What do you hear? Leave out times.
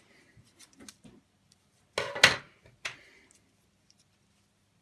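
Foil anti-static packaging being torn open by hand to free a small surface-mount chip.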